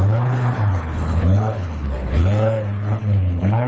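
Suzuki Gypsy off-road 4x4's engine revving hard under load on a muddy climb, the revs rising and falling over and over as the throttle is worked.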